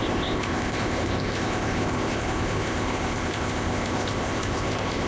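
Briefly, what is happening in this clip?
Steady mechanical hum in the background, with a faint high steady tone.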